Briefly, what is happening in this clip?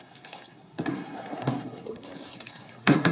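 Kitchen pots, dishes and utensils knocking and clinking.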